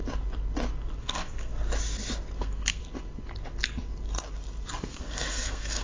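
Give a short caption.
Close-miked eating of cheesy 2x spicy Buldak ramen noodles: steady chewing with many sharp, wet mouth clicks and smacks, and a few brief hissy slurps.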